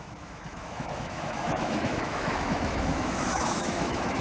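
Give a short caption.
Great Western Railway Turbo diesel multiple unit running along the platform close by.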